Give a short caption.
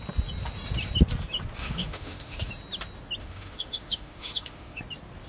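Chicken chick peeping over and over in short high notes while a hen scratches in soil and straw, with rustling and scraping from the scratching and a few clucks.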